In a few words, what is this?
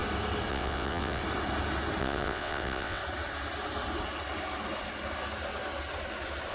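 tractor engine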